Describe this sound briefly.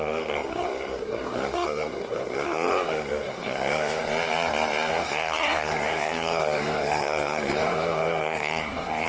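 Gasoline-engined radio-control model airplane flying, its engine note rising and falling in pitch as it swoops and passes.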